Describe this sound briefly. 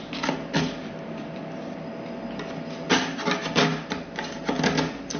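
Metal spatulas scraping and knocking on the frozen steel plate of a rolled-ice-cream machine as they break up and scrape thin sheets of ice cream, in irregular strokes that come in clusters. A steady hum runs underneath.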